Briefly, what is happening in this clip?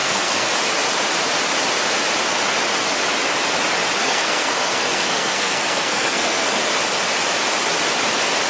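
Falling water of Sanbon-daki waterfall.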